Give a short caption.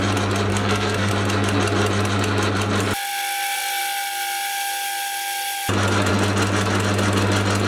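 Geared-head metal lathe running and turning an MDF honing wheel with a carbide insert.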